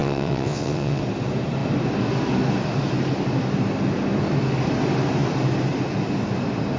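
R142 subway train rolling along the platform close by: a steady, loud rumble of wheels and cars with a faint high-pitched whine held throughout.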